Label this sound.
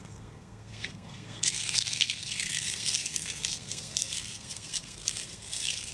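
footsteps on leaves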